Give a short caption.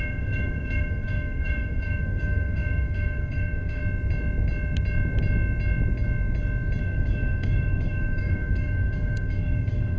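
Level-crossing warning bell ringing steadily as a train approaches.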